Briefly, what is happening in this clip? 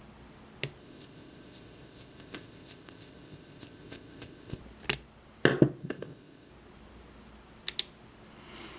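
Sharp metal clicks and taps from a flathead screwdriver working the back of a brass lock cylinder. The clicks come scattered.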